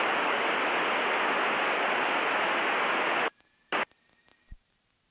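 Aircraft VHF radio hissing with static for about three seconds, starting and cutting off abruptly, as the squelch opens with no voice on the frequency; a short burst of static and a click follow.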